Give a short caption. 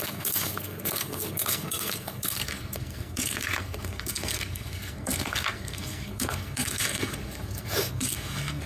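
Kitchen utensils clinking and knocking against dishes.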